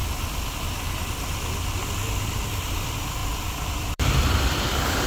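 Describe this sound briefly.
Road traffic noise.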